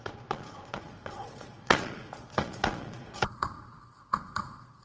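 Boxing gloves striking a hanging Title Boxing heavy bag in quick, irregular combinations: a dozen or so sharp smacks, the hardest about two seconds in.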